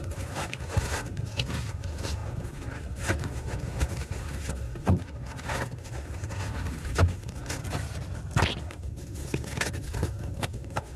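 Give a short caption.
Hands crushing and raking gritty charcoal lumps and dust on a concrete floor: a continuous dry crunching and crackling of breaking grit.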